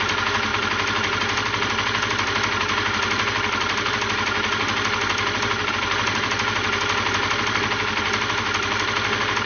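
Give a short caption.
Honda CBR125R's single-cylinder four-stroke engine idling steadily, heard up close at the cylinder head, while its spark plug lead arcs at the plug cap. The owner takes this leaking spark as the cause of the engine's abnormal rattling, ticking noise.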